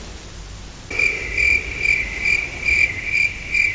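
A cricket chirping in an even rhythm of about two chirps a second. It starts suddenly about a second in, after near silence.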